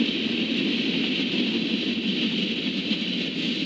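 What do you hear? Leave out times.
Steady rumble and hiss of a long freight train's covered hopper cars rolling past, steel wheels running on the rails with no change in pace.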